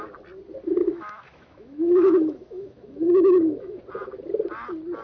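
Pigeons cooing: a run of repeated low coos, with two longer, louder coos in the middle.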